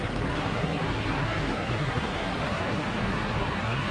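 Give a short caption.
A waterfall pouring down a rock face.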